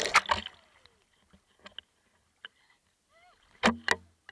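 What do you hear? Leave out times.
Water splashing and churning around a GoPro held underwater in a swimming pool, muffled through its waterproof housing.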